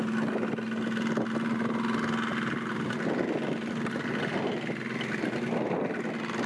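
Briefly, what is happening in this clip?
Single-cylinder diesel engine of a two-wheel walking tractor running steadily under load as it pulls a loaded trailer through mud.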